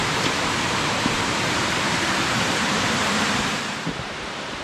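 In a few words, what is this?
river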